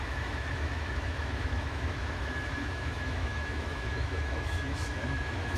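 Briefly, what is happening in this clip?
A Bombardier ART Mark II AirTrain car running along its guideway, heard from inside the front of the car. A steady low rumble of steel wheels on rail carries a thin, steady high whine above it.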